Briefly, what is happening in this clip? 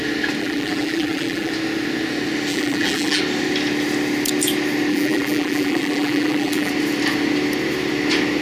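Bandit Intimidator 15XP drum wood chipper running steadily at speed, with a few short clicks.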